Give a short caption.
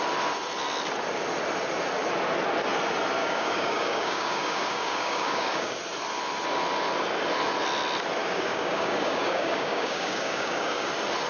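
Kingtex direct-drive flatbed interlock sewing machine running.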